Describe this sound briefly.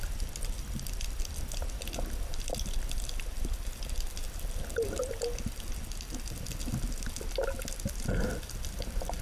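Muffled underwater sound picked up by a camera in a waterproof housing: a steady low rumble with scattered knocks and gurgling bursts.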